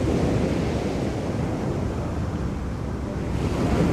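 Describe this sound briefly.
Rough, wind-driven sea: waves breaking and washing, with wind gusting on the microphone.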